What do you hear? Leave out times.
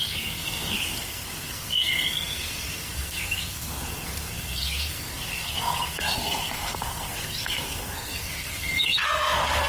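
Wild turkey gobbler gobbling close by.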